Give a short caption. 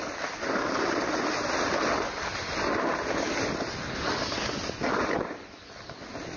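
Snowboard edges scraping and sliding over packed snow, swelling louder a few times as turns are carved, with wind rushing over the microphone.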